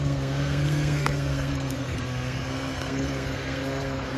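BMW-engined Suzuki Samurai running at high, nearly steady revs as it climbs a slippery mud slope.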